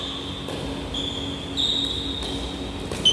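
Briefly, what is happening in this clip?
Pickleball paddles striking a plastic ball back and forth in a doubles rally.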